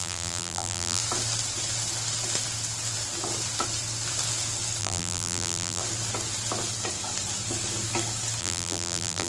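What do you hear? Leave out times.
Chopped onions, green and dried red chillies and cumin seeds sizzling in hot oil in a kadhai, stirred with a wooden spatula that scrapes and taps the pan now and then.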